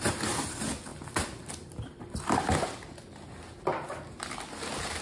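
Cardboard box being opened by hand, its flaps and newspaper packing handled, with irregular scrapes and crinkles. The loudest comes about two and a half seconds in.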